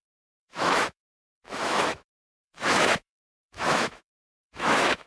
Footsteps Mountain Boots Wet Sand Sequence Mono
Footsteps sequence on Wet Sand - Mountain Boots - Walk (x24) // Run (Sequence) // Jump (x5) // Scuff (x7) // Scrape (x6) //
Gear : Rode NTG4+
boot, boots, feet, foley, foot, footstep, footsteps, jump, land, mountain, run, running, sand, scrape, scuff, shoe, shoes, sprint, step, steps, walk, walking, wet